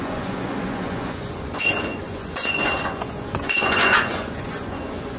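Several ringing metal clinks, a second or so apart, starting about one and a half seconds in: spent ammunition links being gathered by hand off a ship's steel deck. A steady low hum runs underneath.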